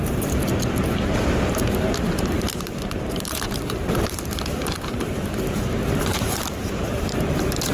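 Thin plastic meal bag crinkling and rustling as hands tear open its sealed handle and pull it apart, a dense run of sharp crackles, busiest in the middle, over a steady low background rumble.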